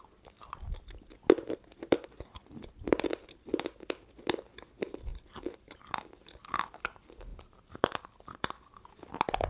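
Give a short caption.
Close-miked biting and chewing of a hard, crunchy food.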